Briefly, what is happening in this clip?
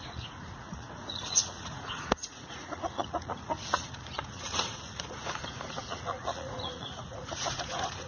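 Bantam chickens pecking and tearing at a heap of fresh-cut grass: rapid sharp beak pecks with rustling.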